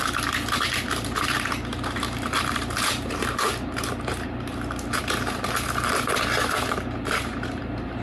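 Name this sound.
foil wrapper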